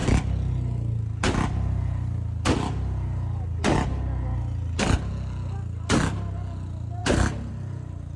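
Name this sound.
motorcycle exhaust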